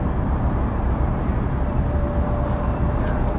Soundscapes > Urban
AMBSubn a morning feeding crows DPA6060st
Someone in my neighborhood feeds a large group of crows that hang out in a parking lot early in the morning, so I had them wear some mics as they did that as well as walking around the area feeding various other small groups of crows. This person is not a recordist so you can hear them doing things like throwing the food and so on. I have attempted to go with them to record, but the crows don't care for that so much. Recordist: MH Recorder: Lectrosonics SPDR Microphones: DPA 6060s worn on head
traffic, caw, ambience, life, crows, birds, outside, residential, field-recording, urban, city